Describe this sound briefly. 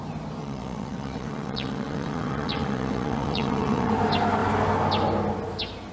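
A small bird chirping.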